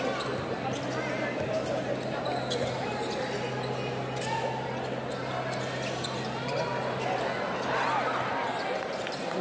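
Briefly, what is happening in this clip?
Crowd of spectators chattering and calling out in a gymnasium during a live basketball game, with a basketball bouncing on the hardwood court and many short sharp clicks and knocks from play. A steady low hum runs under it.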